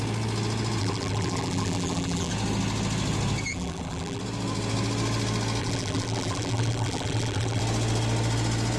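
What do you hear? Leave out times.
Hanix H45A mini excavator's diesel engine running steadily as the machine digs and spreads wet mud, with a strong low hum.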